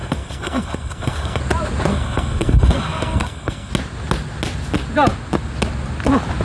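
Rapid, evenly spaced smacks of a focus-mitt drill, about three a second: padded mitts slapping against a covering partner's arms and being punched, with a short shouted command partway through.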